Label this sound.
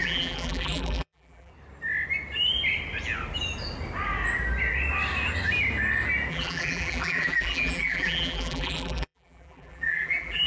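birds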